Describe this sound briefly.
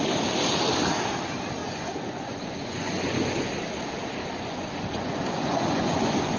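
Small waves breaking and washing up a sandy shore.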